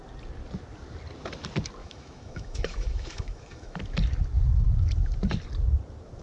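Wind rumbling on the microphone and water slapping against an inflatable boat's hull, loudest about halfway through, with scattered light clicks and knocks.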